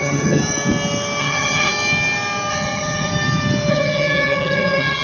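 A Double Horse 9116 RC helicopter's electric motor and rotors whining as it lifts off and climbs. It is a steady whine of several tones that slowly sags in pitch.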